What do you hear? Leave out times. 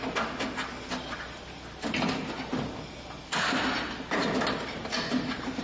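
Irregular clunks and knocks of metal parts being shifted and struck by hand during a fender fit-up, with scraping between them.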